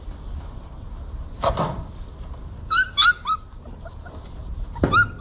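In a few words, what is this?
puppy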